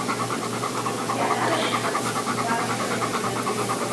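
A dog panting faintly, in a rapid, even rhythm of short breaths.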